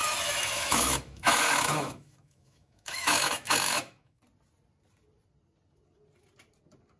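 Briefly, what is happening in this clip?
Cordless drill driving screws into wooden ceiling framing.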